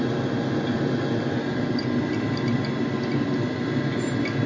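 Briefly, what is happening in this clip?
A steady mechanical hum with an even rushing noise, a machine running continuously, with a few faint ticks.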